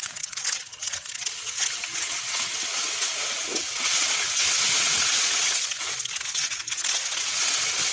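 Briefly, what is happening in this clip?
Dry leaves and dead brushwood rustling and crunching as an old timber fence and dry vegetation are handled and pulled apart, with scattered sharp cracks.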